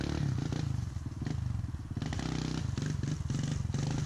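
Dirt bike engines running, with one revving up a little over two seconds in and running louder from then on.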